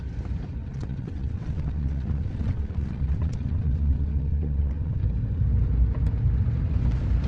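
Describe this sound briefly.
Steady low rumble of a car's engine and tyres heard from inside the cabin while driving on a rough, unpaved road, with a few faint knocks.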